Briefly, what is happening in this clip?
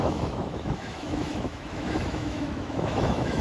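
Union Pacific freight train's boxcars and autorack cars rolling past at close range, a steady rumble with the steel wheels clacking over rail joints again and again.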